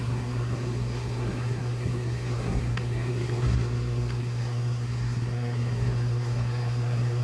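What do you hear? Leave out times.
Steady low machine hum.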